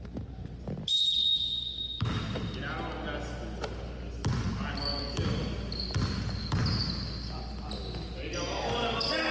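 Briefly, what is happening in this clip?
Basketball bouncing on a hardwood gym floor in a large echoing hall.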